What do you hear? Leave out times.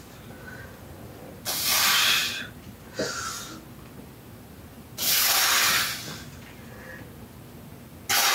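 A man breathing hard through a set of dumbbell bench presses.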